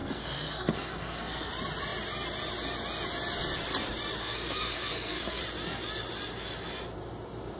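LEGO Mindstorms EV3 robot car's electric drive motors whirring as it drives on carpet, with a pitch that wavers up and down over and over, dying away about six and a half seconds in.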